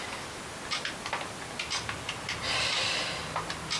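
Keys of a handheld calculator being pressed: a series of faint, irregular clicks. A soft breath can be heard around the middle.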